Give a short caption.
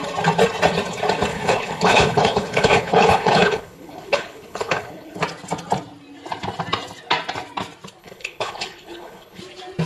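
Hand-cranked food mill turning, its blade scraping and grinding cooked potatoes and carrots through the perforated disc to purée them for soup.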